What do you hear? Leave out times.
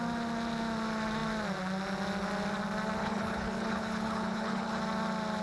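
Multirotor drone's electric motors and propellers hovering, heard from its onboard camera: a steady, loud buzzing whine whose pitch wavers up and down as the motors correct.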